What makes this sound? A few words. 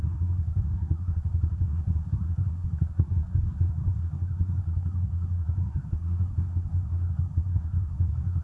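motorcycle engine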